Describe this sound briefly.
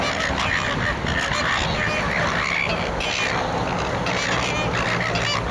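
A flock of greater flamingos calling without pause during their group courtship display, many honking calls overlapping into a continuous chorus.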